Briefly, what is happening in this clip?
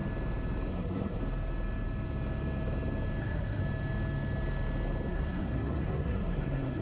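Airbus H125 helicopter heard from inside the cockpit during its descent to a landing: a steady rotor and turbine drone with a thin, constant whine over it, unchanging throughout.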